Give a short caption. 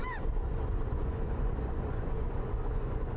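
Bullock cart race at speed: a motor vehicle's engine runs steadily under the rattle of carts and hooves, while drivers and onlookers give repeated short shouts and calls to urge the bulls on.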